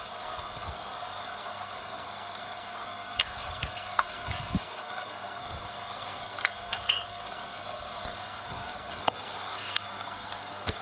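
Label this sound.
power drill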